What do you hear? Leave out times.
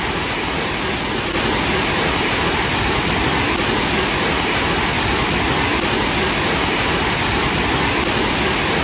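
Water cascading down tiers of concrete steps into a sunken pool, a steady dense rushing roar of falling and splashing water.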